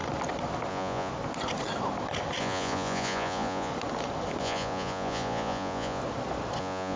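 Scattered sharp clicks and ticks, a few a second and uneven in spacing, over a steady hiss.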